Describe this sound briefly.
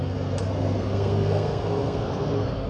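A motor vehicle's engine running close by.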